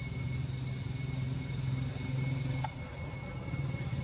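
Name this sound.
vehicle engine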